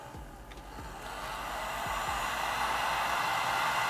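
Ryobi heat gun switched on, its fan blowing with an airy rush that builds over the first two seconds and then runs steadily.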